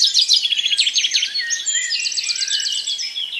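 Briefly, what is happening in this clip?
Songbirds chirping and singing.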